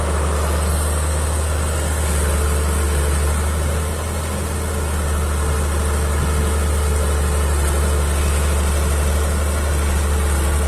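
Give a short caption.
Hitachi EX100WD wheeled excavator's diesel engine running steadily as it digs soil with its bucket, with a deep low hum.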